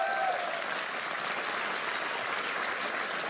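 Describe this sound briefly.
Theatre audience applauding steadily.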